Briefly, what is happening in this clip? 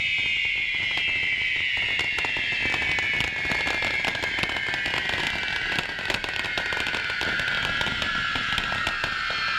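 Several handheld spark-fountain fireworks burning at once with a loud whistling hiss, the whistles sliding slowly down in pitch, over constant crackling and popping.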